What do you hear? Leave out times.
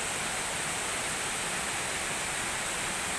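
Aliwagwag Falls, a wide curtain waterfall, pouring onto boulders and into a pool.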